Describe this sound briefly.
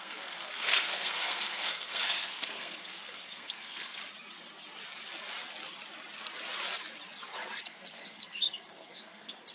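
Bluethroat singing: phrases of high, quick notes and trills, ending in a long, fast run of repeated notes.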